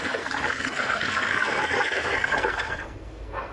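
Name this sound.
ship launch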